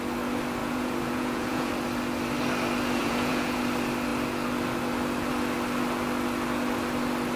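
Steady machine-like hum with several fixed tones, under an even hiss, with no change in pitch or rhythm.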